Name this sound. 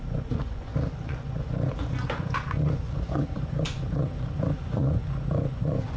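cat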